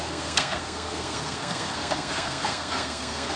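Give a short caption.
Diesel engines of hydraulic tracked excavators running steadily under digging load, with a few sharp knocks of steel on earth and rock.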